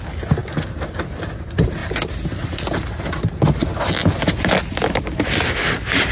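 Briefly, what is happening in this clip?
A cardboard box being handled and opened, with scattered knocks and scrapes.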